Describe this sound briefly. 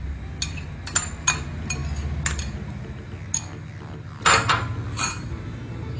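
Grated fresh coconut poured from a bowl into a non-stick kadhai, with about ten sharp clinks and taps of kitchenware against the bowl and pan.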